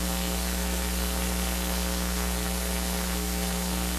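Steady electrical mains hum with a light hiss underneath, running without change.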